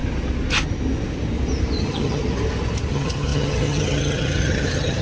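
Steady low rumble of a motor vehicle's engine running, with a single light click about half a second in.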